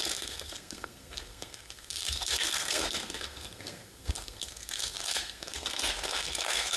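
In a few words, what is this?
card pack wrapper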